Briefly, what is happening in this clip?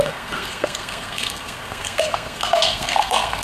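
Lager glugging out of a glass bottle into a tilted pint glass.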